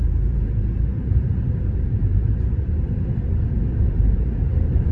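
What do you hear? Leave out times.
City bus under way: steady engine and road rumble.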